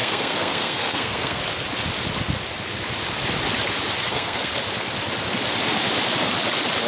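Shallow sea water washing and lapping in small choppy waves, a steady hiss that swells slightly near the end.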